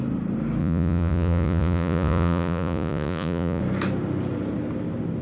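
Steady low rumble of a motor vehicle engine running, swelling a little between a half and two and a half seconds in. About three and a half seconds in there is a sharp click from a paper product box being handled.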